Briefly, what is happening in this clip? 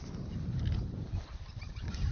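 Heavy, irregular low rumble of wind and clothing rubbing against a chest-mounted camera's microphone.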